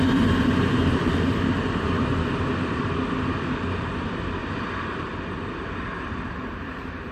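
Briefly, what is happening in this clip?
HŽ series 7121 diesel multiple unit passing by, its engine running over the noise of wheels on the rails.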